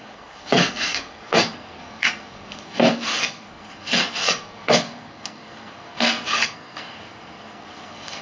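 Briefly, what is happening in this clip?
Chinese cleaver cutting raw mutton into chunks on a wooden cutting board: about sixteen irregular strokes, often in pairs, each a short slice through the meat or a sharp knock of the blade on the board.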